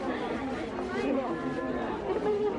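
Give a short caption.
People talking, with voices overlapping in chatter.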